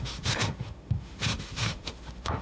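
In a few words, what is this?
knife chopping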